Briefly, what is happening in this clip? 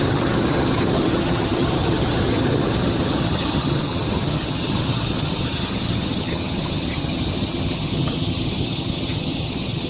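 Steady high buzz of insects over a low street rumble.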